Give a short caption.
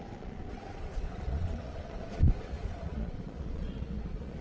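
Ride in an open rickshaw over a dirt road: a thin motor whine that wavers up and down in pitch over a steady rumble.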